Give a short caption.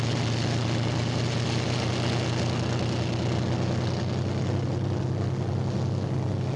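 Curtiss P-40 fighter's liquid-cooled V-12 aircraft engine running.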